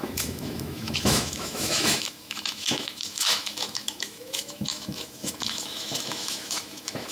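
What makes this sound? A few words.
medical packaging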